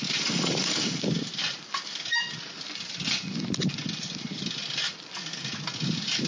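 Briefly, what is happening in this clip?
Handling noise from a phone carried while walking.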